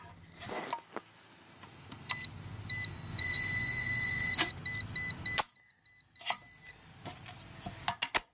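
Fieldpiece SC56 clamp meter's non-contact voltage beeper sounding as it senses voltage: a few short beeps, a steady beep a little over a second long, then quicker beeps that cut off about five and a half seconds in. A few sharp clicks follow near the end.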